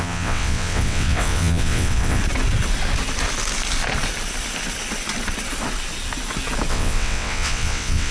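Wind buffeting the microphone of a mountain bike descending a rough dirt trail, with scattered clicks and rattles from the bike as its tyres go over roots and stones.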